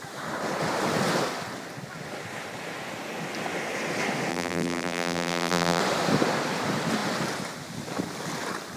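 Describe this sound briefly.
Small Mediterranean waves breaking at the shoreline and washing up and back over the beach.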